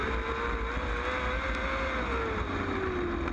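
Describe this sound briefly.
Onboard sound of a winged dirt-track sprint car's V8 engine at racing speed, its revs rising and falling again and again as it goes through the corners and down the straights.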